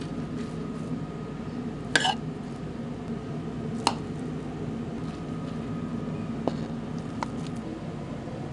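Kitchen clatter: four short, sharp knocks and clinks over a steady low hum. The first and loudest comes about one and a half seconds in.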